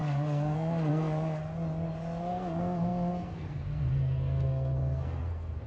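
Mitsubishi Lancer Evolution's turbocharged four-cylinder engine revving high as the car accelerates hard away. The note drops with a gear change about three and a half seconds in.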